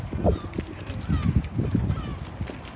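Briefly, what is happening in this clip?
Wild birds chirping faintly.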